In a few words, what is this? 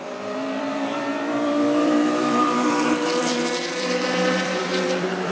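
car engine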